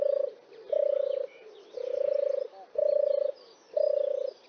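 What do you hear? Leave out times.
Turtle dove cooing.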